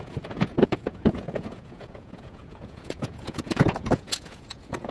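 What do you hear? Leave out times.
Spring clamps and a bar clamp being put on and tightened against wooden boards: irregular clicks, knocks and clatter.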